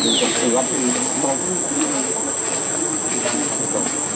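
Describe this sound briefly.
A steady, high-pitched insect drone, like crickets or cicadas.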